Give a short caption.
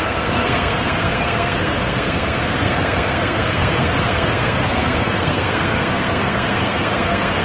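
Ocean surf breaking over rock ledges and washing through the channels between them: a steady rushing noise.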